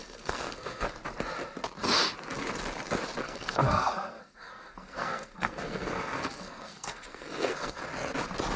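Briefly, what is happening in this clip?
Fat bike with studded tyres rolling fast down an icy snow trail: a continuous crunching, scraping rumble of the tyres on ice and hard snow, broken by frequent knocks and rattles from the bike over bumps.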